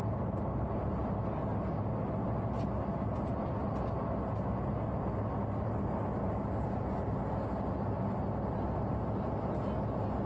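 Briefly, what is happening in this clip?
Steady airliner cabin noise inside a Singapore Airlines Airbus A330 in flight: a loud, even rush of engine and airflow noise with no change in pitch or level.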